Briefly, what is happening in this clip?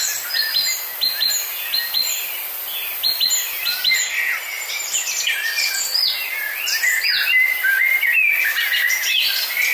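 Wild birds chirping and singing together in a dense chorus of many short, high calls and trills, overlapping without a break.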